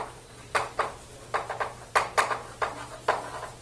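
Chalk writing on a blackboard: an irregular string of sharp taps and short scratches, several a second, over a faint steady low hum.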